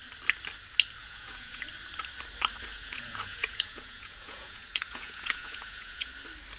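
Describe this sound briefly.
Close-miked chewing of a hard, crunchy food.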